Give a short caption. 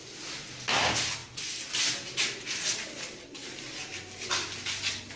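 Irregular thuds and slaps of a child jumping and landing on a concrete floor, with scuffing footsteps between them.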